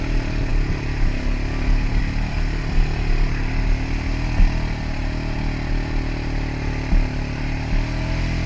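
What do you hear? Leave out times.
Quad ATV engine running steadily as the four-wheeler is ridden along a rough dirt trail, with occasional thumps from the bumps, heard from a helmet-mounted camera.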